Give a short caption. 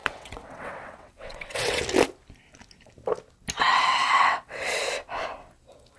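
Close-up mouth sounds of a person eating malatang: chewing with many short wet clicks and crunches. Later come longer bursts of slurping broth from a spoon.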